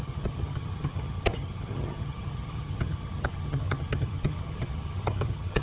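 Typing on a computer keyboard: irregular keystrokes, sparse at first and coming quicker in the second half.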